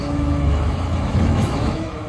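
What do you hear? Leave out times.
Peterbilt 520 garbage truck with a McNeilus ZR side-loader body driving slowly, its engine note rising and falling as it moves off and slows, with air-brake hisses.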